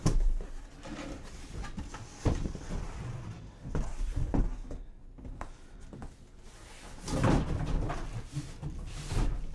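Cardboard shipping box being pulled off a hard guitar case: cardboard rustling and scraping, with several knocks and thumps, the loudest about seven seconds in.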